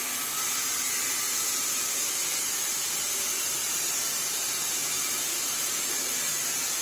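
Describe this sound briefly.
Carpathian SMSA 110 semi-automatic horizontal band sawmill running: a loud, steady, unbroken noise with a strong high hiss.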